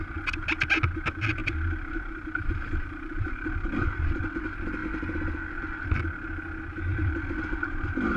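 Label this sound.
dirt bike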